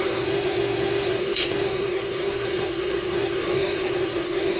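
Steady electrical hum, one even pitch over a fainter low buzz, from the bench setup while the 2x4 CB linear amplifier is keyed at full power. There is one sharp click about one and a half seconds in.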